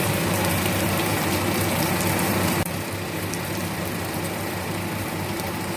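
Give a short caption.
Egg-coated eggplants for tortang talong sizzling as they fry in oil in a pan.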